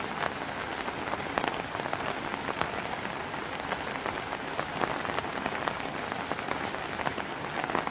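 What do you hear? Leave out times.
Steady rain falling over trees, a dense even patter of countless drops.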